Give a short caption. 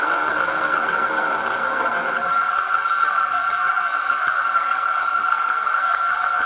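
Milling machine with an end mill cutting a mild steel block.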